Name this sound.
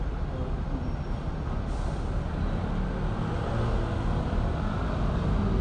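tram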